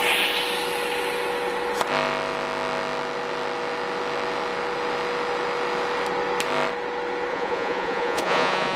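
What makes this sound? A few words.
welding arc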